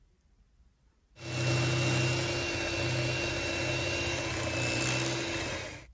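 Electric hand mixer running at a steady speed, its wire beaters whipping a thick mascarpone and sour cream mixture in a glass bowl, with a constant whine. It starts about a second in after near silence and stops about a second before the end.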